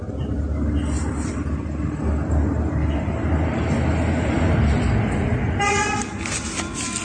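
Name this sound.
horn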